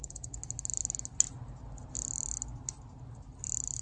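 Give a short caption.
Vintage Gruen Precision 17-jewel mechanical watch being wound at the crown.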